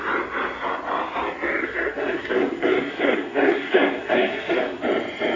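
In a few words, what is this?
model train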